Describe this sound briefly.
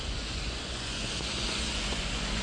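Wet-street ambience in the rain: wind rumbling on the microphone over a steady wash of rain.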